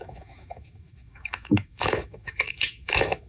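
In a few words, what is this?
stress ball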